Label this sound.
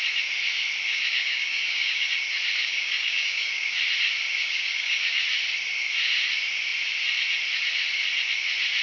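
insects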